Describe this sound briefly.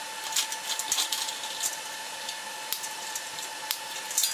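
Hand wire cutters and strippers snipping and stripping the wiring of a fluorescent light fixture: irregular sharp clicks and snaps as the wires are cut and handled against the sheet-metal fixture, over a steady high hum.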